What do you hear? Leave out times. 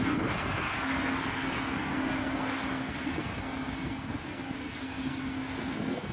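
Airbus A220-300's Pratt & Whitney PW1500G geared turbofans at taxi power as the jet rolls past.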